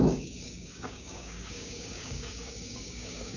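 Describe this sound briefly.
Zipper on a fabric belt carrying bag finishing its run.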